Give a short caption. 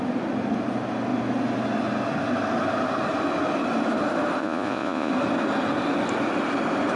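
Modern low-floor electric tram running past on a street track.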